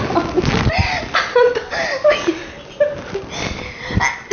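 A man and a woman laughing together in broken fits, with a louder burst of laughter near the end.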